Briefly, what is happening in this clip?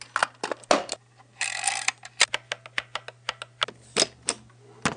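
A 35 mm film camera being loaded by hand: a series of sharp mechanical clicks and snaps, with scraping and rustling as the film is drawn from its cassette and threaded onto the take-up spool, separated by short pauses.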